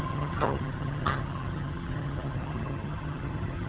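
Small truck's engine running steadily to power the hydraulics of a truck-mounted Unic mini crane; its note changes about three seconds in, as the crane controls are worked. Two sharp knocks in the first second and a half.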